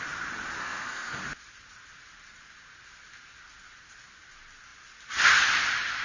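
Thunder rumbling and fading away, cutting off abruptly about one and a half seconds in. Near the end come two sudden close thunderclaps about a second apart, the second louder, each followed by rumbling.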